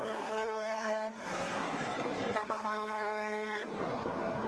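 Air horn of a passing Mack semi-truck sounding in two long blasts, the second about a second after the first ends, over a steady rush of truck engine and road noise.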